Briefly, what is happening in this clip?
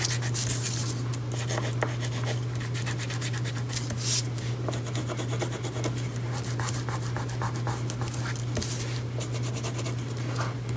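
Crayon rubbing and scratching along the edges of a paper card in many short strokes, smudging dark colour onto the edges, over a steady low hum.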